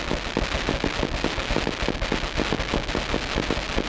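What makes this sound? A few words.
fireworks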